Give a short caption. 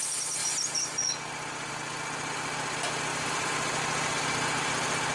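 Wood-Mizer LT15 band sawmill finishing a cut through white oak.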